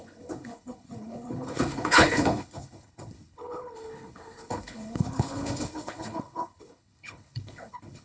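Young hens making short clucking and trilling calls as they peck at food in a plastic bowl, with a few sharp taps. A brief loud burst of noise comes about one and a half seconds in.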